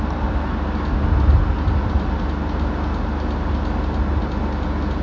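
Steady background room noise: a low rumble with a faint steady hum over it, swelling slightly about a second in.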